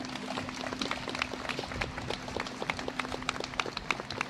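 Audience applauding, with many separate hand claps that start just as the citation ends.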